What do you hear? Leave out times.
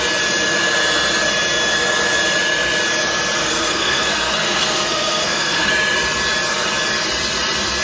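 Handheld hair dryer blowing steadily.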